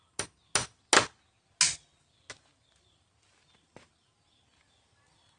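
A hand tool striking bamboo poles: about seven sharp knocks at uneven intervals, the loudest in the middle, with the last faint one about three and a half seconds in. Small birds chirp faintly throughout.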